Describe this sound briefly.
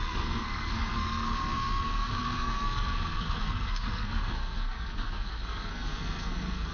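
Racing kart engine heard from the driver's seat.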